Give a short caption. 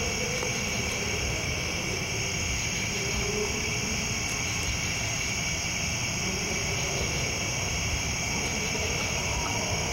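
Steady, high-pitched chorus of night insects chirring without a break.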